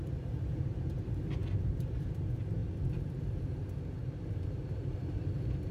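Steady low rumble of a car being driven, heard from inside the cabin: engine and tyre noise on a paved road.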